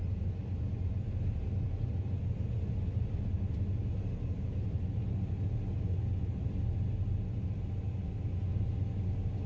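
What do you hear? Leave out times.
Steady low rumble of a John Deere combine's engine and threshing machinery running while harvesting soybeans, heard inside the cab, with a few faint ticks.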